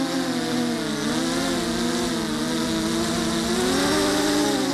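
FPV racing quadcopter's electric motors and propellers whining. The pitch keeps rising and falling with the throttle as it flies, and one propeller is missing about a centimetre of its tip.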